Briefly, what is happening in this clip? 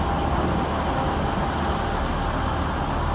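ScotRail Class 158 diesel multiple unit drawing slowly into the platform.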